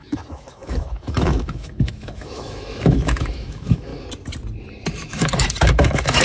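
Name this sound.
impact driver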